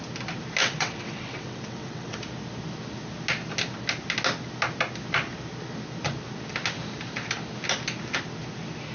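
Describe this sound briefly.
Scattered sharp clicks and taps, some in quick clusters, from a small screwdriver working the screws in the plastic underside of a Dell Latitude 3540 laptop and from the small screws being set down on the desk.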